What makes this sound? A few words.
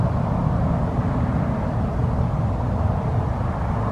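engine drone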